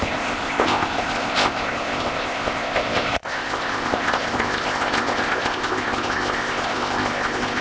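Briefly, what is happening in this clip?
A shallow creek running over rocks.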